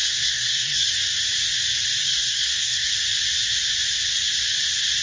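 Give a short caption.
A steady, high-pitched insect drone that does not change, with a faint low rumble beneath it.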